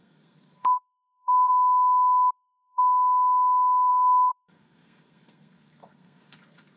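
Censor bleep: a loud, steady, single-pitched beep laid over muted audio in three pieces, a short blip about a second in, then a one-second tone and a longer tone of about a second and a half, with dead silence in the gaps. Faint rustling and small clicks of gear being handled follow once it stops.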